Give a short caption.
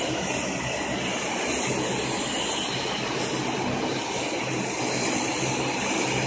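Twin turboprop engines of a De Havilland Canada Dash 8-400 running steadily as the airliner taxis, a loud even propeller and engine drone.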